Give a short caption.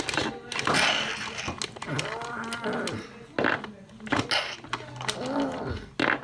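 Toy dinosaur figures knocking and clattering on a hard floor, with a string of sharp knocks, mixed with a voice making growling dinosaur noises.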